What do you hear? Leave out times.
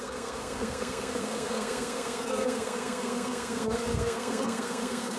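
A large swarm of honeybees buzzing steadily on and around a swarm box as they march into it. There are a few soft bumps.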